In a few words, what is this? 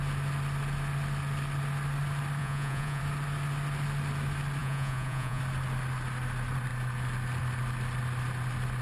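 motorcycle engine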